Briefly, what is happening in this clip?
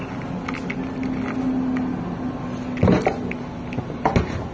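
Handling noises from unboxing a toy figure: scattered light clicks and rustles.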